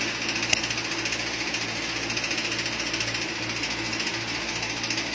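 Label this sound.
machine hum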